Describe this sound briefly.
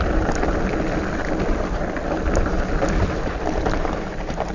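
Enduro mountain bike descending a rocky, gravelly trail: a continuous rattle and crunch of knobby tyres over loose stones, with the bike clattering. Sharp knocks come where the wheels hit rocks.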